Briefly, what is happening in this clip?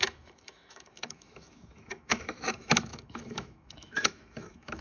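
A bunch of keys jangling, with a key clicking and scraping in the lock of a wooden garage door as it is tried: irregular sharp metallic clicks and knocks.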